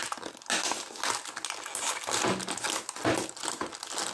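Clear plastic packaging, a blister tray and a small plastic bag, crinkling and crackling as it is handled, with irregular sharp crackles.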